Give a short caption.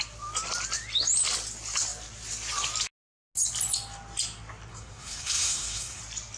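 Leaves and branches rustling and crackling in short bursts as young macaques climb through a tree.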